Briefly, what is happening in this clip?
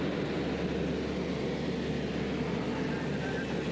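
Cabin drone of a Gulfstream American GA-7 Cougar in cruise flight: its two Lycoming O-320 four-cylinder piston engines and propellers running steadily.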